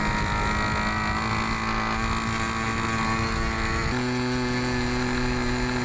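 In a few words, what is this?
model airplane engine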